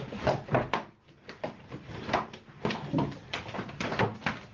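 A rapid, irregular series of sharp slaps and smacks as two men swat at each other's arms and bodies in a play-fight.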